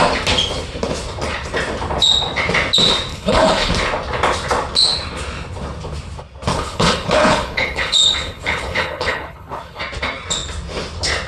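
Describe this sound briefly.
Punches landing on a hanging Everlast heavy bag in irregular bursts of sharp thuds.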